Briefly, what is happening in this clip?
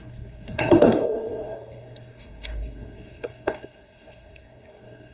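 Scattered small clicks and scrapes from a cable stripper scoring and pulling the jacket off a CAT6 cable.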